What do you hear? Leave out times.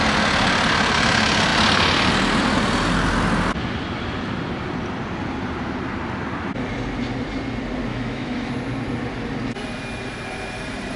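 Street traffic noise.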